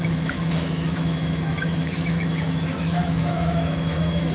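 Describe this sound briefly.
Outdoor background sound: a steady low hum with scattered faint bird calls.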